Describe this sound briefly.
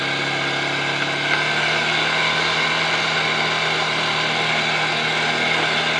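ATV engine running steadily under way on a dirt trail.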